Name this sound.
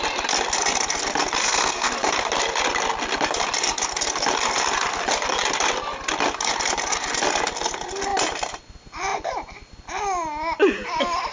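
baby toy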